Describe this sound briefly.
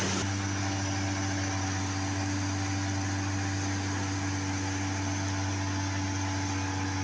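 Laverda combine harvester running while harvesting wheat: a steady diesel engine drone with the hum and rattle of the threshing machinery.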